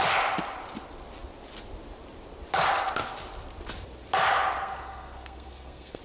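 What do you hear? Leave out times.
Three loud wood knocks: a long dead branch swung hard against a tree trunk, each hit ringing out briefly.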